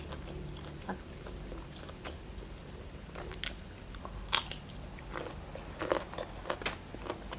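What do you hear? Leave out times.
Close-up eating sounds: biting and chewing boiled shrimp dipped in sauce and crisp fresh leaf vegetables, with sharp crunches scattered throughout.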